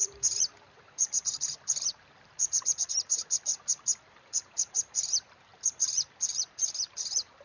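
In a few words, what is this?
sunbird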